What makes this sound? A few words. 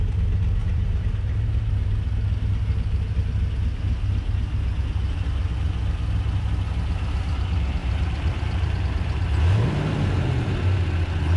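car engine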